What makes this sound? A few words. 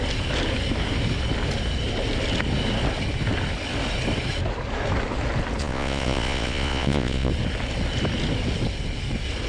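mountain bike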